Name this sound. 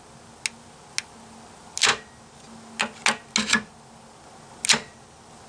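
flash drive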